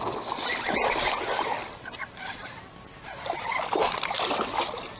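Water splashing in irregular bursts as a hooked small bass is fought and reeled in beside a boat.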